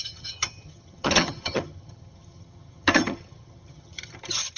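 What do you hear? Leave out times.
Metal hand tools clinking and clanking.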